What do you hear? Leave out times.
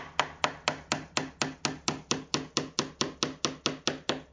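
Hammer driving nails into spruce tongue-and-groove cladding boards. A short run of blows comes first.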